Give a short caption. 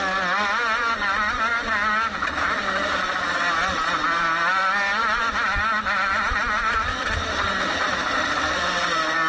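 TM KZ10 125cc two-stroke single-cylinder shifter kart engine at racing speed, its pitch repeatedly climbing and dropping as it revs up on the straights and comes off the throttle for corners.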